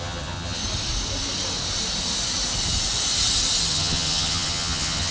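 A high-pitched hiss starts suddenly about half a second in, swells to its loudest midway and eases off near the end, over a low rumble of street noise.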